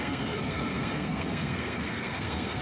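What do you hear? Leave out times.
Intermodal freight train's loaded pocket wagons, carrying containers and semi-trailers, rolling past at speed: a loud, steady rumble and rattle of wheels on the rails that carries on without a break.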